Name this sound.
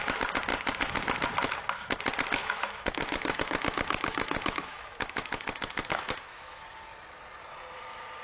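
paintball gun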